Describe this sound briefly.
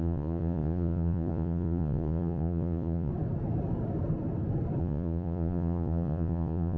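Steady cabin noise of a Boeing 777-200 airliner at cruise, heard from a window seat inside the cabin: an even, low-pitched rush of engines and airflow.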